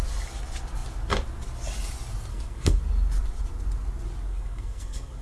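A foil trading card pack handled and opened by hand, with light crinkling and two sharp knocks about one and three seconds in, over a steady low rumble.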